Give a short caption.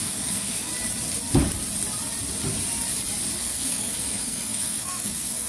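Beef slices sizzling steadily on a hot grilling stone.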